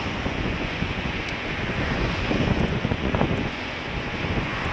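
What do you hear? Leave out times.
Wind buffeting the microphone of an action camera on a moving scooter in the rain: a steady rushing noise with an irregular low rumble.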